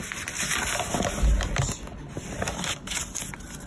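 Paper pages and inserts of a handmade junk journal being handled and turned: irregular crackling and rustling, with a soft low bump about one and a half seconds in.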